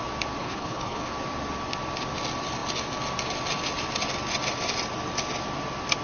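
Utility knife blade scoring a warranty sticker on a modem's metal case: a run of faint scratches and clicks, densest in the middle, with sharper separate ticks near the end. A faint steady high whine sounds underneath.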